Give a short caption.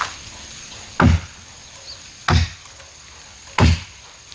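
A machete chopping felled branches.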